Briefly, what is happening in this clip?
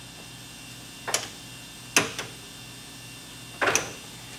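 Four sharp metal knocks as a crowning tool is fitted and tightened in a lathe chuck.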